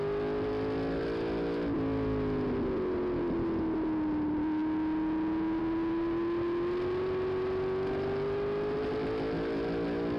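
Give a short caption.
Race car engine heard from a camera on board the car while it laps an oval.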